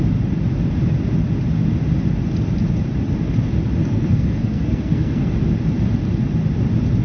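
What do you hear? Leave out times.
Steady low roar inside the passenger cabin of a Boeing 737 Next Generation airliner in flight on approach, its engines and the rushing air heard through the fuselage.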